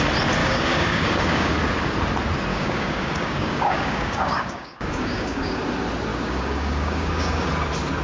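Steady road traffic noise from nearby street traffic, with a few short, high chirps over it. The sound drops out for a moment about four and a half seconds in.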